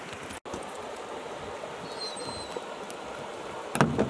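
Steady rush of a river flowing, with one brief loud clunk near the end.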